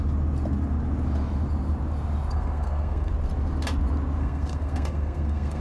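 Hands working potting soil around an echeveria in a terracotta pot: a few small clicks and soft rustles over a steady low rumble of outdoor background noise.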